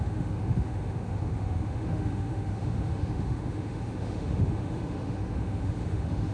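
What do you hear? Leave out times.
A motor running steadily: a low rumble with a faint steady hum above it.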